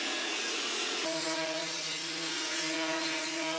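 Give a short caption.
Angle grinder with a thin cutting disc cutting through the rusty steel of a van's wheel arch: a steady motor whine under the loud hiss of the disc on metal.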